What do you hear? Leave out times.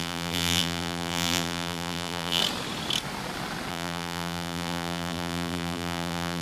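Steady rain falling on a street.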